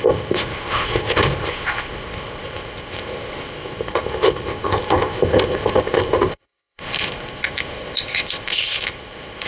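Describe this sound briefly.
Small metal parts of a lathe carriage stop being handled and screwed together by hand.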